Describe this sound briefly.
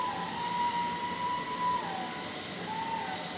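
Overhead stacker crane running: a steady whine over a machinery hum, the whine gliding a little lower in pitch and back up a few times.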